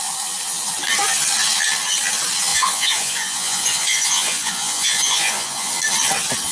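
Meat pieces frying in hot oil in a metal pressure cooker, sizzling steadily. From about a second in, a metal ladle stirs them, with irregular clinks and scrapes against the pot as the meat is browned.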